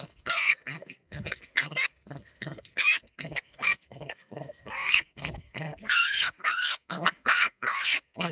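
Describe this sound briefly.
A young wild pig squealing and grunting in a rapid string of short, harsh cries while held down by hand.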